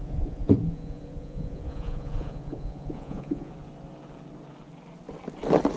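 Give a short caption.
Baitcasting reel being cranked during a retrieve from an aluminum boat.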